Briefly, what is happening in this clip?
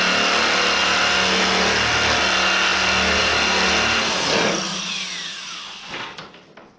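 Corded electric die grinder running with a steady high whine as it grinds the edge of a freshly cut hole in a steel barrel.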